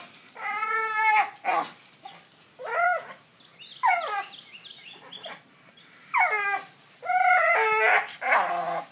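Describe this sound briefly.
A dog whining and yelping excitedly.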